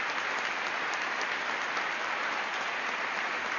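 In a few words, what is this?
applause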